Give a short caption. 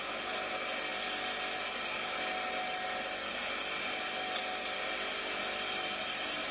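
Bench grinder running with a wire wheel, scrubbing carbon and rust off a hand-held Volkswagen engine valve: a steady, loud abrasive hiss over the motor's hum.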